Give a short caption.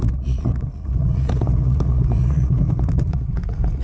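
Mountain bike riding over a leaf-covered dirt trail, heard from a camera mounted on the bike: a constant low rumble with many small clicks and rattles from the tyres and the bike over the ground.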